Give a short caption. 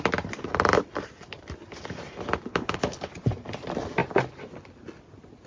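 Close-up chewing of a crunchy chocolate bar with cereal crispies.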